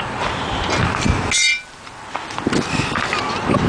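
Steel riding-mower cutting blades knocking and clinking as they are handled and picked up off gravel, with one short, high metallic clang about one and a half seconds in.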